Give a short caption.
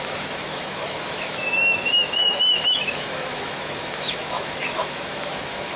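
Outdoor wildlife ambience.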